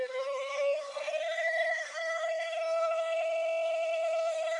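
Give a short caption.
Outdoor warning siren wailing.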